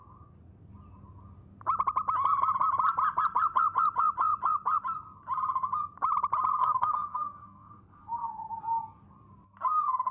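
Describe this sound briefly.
Zebra dove (perkutut) cooing.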